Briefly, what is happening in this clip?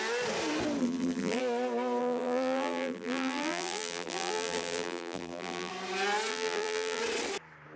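Hillclimb race cars taking a hairpin, one after another in abrupt cuts: engines revving hard, dropping and climbing again between gear changes, with tyre squeal from cars drifting through the bend.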